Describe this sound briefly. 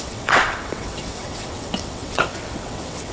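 Hatchet chopping firewood into kindling.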